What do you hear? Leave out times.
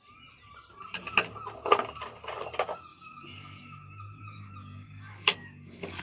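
Stone fossil nodules being struck to crack them open.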